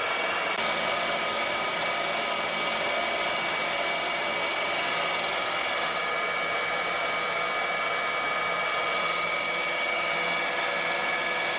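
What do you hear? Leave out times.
TOS FN 32 universal milling machine running: a steady whine of the motor and spindle gearbox, with several steady tones.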